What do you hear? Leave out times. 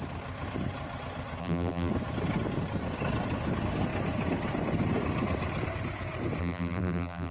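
Belarus MTZ-50 tractor's four-cylinder diesel engine running steadily while its front loader tips a bucket of soil.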